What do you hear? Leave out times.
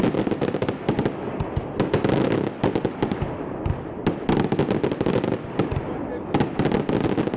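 Daytime fireworks display.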